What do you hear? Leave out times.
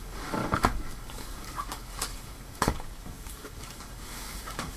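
Trading cards being handled and sorted on a table: faint sliding and rustling with scattered light taps and clicks.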